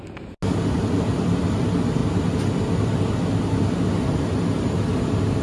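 Steady mechanical rumble and hiss, like machinery or ventilation running, starting abruptly about half a second in.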